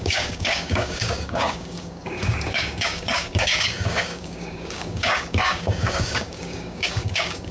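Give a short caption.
A metal spoon stirring and scraping a thick, moist chicken salad in a plastic mixing bowl, with irregular clinks and scrapes.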